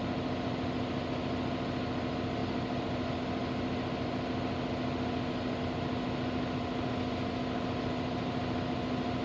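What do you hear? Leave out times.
A motor or engine running steadily: a constant drone with a strong low hum and several steady overtones, unchanging, with a few faint ticks.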